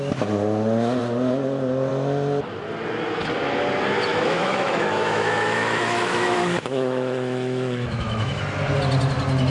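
Ford Fiesta rally car's engine revving hard under load as it passes, its pitch climbing and dropping between gears. The sound breaks off sharply twice, about two and a half and six and a half seconds in.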